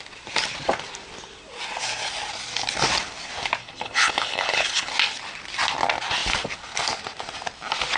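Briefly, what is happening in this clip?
Paper pages of a picture book rustling and crinkling as they are handled and turned, with scattered sharp clicks.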